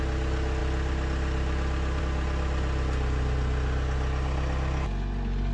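ASV RT-75 Posi-Track compact track loader's diesel engine running steadily as the machine backs up. About five seconds in the sound changes abruptly to a deeper engine hum.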